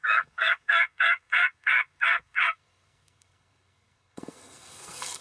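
Turkey call worked by a hunter: a run of about nine loud, harsh yelps evenly spaced about three a second, ending near three seconds in. After a short silence, a faint outdoor background with light rustles starts about four seconds in.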